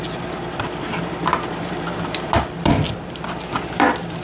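Chef's knife knocking on a plastic cutting board as garlic cloves are smashed and peeled: about four sharp knocks, the loudest about two and a half seconds in, with lighter taps near the end.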